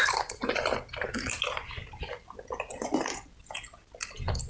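Close-up chewing: a mouth working food, heard as scattered soft clicks and brief mouth noises, the sharpest click just after the start.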